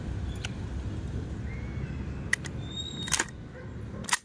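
Sharp mechanical clicks from handling the controls of a WE gas blowback M4 airsoft rifle, about half a dozen spread over a few seconds, the loudest near the end, over a low steady background rumble.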